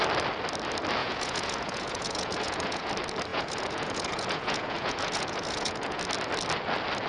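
Wind buffeting the camera microphone on a downhill mountain-bike descent, mixed with the tyres rolling over a rough dirt trail and the bike rattling with many small knocks.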